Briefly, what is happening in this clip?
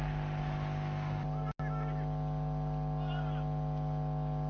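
Steady electrical hum with a stack of overtones, with faint crowd noise and faint distant voices underneath.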